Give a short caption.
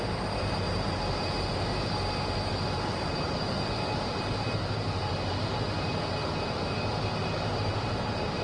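Olive oil mill machinery running steadily and loudly: a decanter centrifuge and vertical oil separators giving a constant low hum with a few held tones.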